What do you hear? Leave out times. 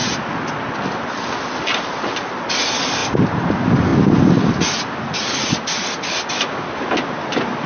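Aerosol can of spray adhesive hissing in many short bursts, with a few longer ones, as glue is sprayed to fix foil insulation to the van's bare metal panels.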